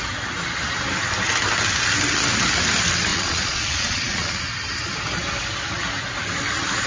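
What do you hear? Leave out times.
Plastic HO-scale train cars being handled and clicked onto the track, with faint scrapes.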